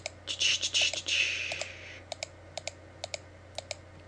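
Computer mouse clicking, about two to three unevenly spaced clicks a second, as pen-tool points are placed one by one along a mask path. A soft rushing hiss comes in about half a second in and fades out after about a second and a half.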